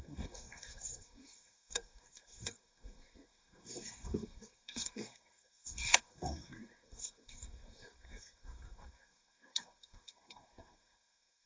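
Wind buffeting an action-camera microphone in irregular gusts on a boat, with scattered clicks and knocks of handling. A sharp click about six seconds in is the loudest.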